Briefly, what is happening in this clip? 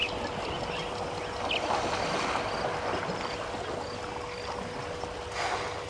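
Outdoor waterhole ambience: a steady rushing noise with a few short bird chirps and a faint steady hum.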